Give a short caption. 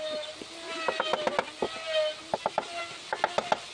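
A claw hammer tapping the solid-wood tabletop in quick runs of light strikes. A steady hum runs underneath.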